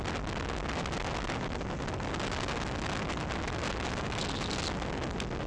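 Storm-force wind blasting across a phone's microphone, a loud, steady low rumble over the surf of large breaking waves.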